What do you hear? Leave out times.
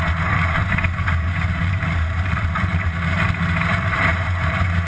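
Steady rumble of tyres on the road and wind on a GoPro riding along on a bicycle, loud and unbroken.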